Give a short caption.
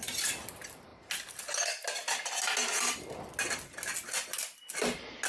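Metal spork and nested camping cookware pots being handled.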